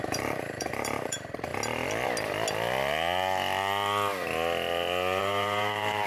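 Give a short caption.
Chainsaw engine running loud.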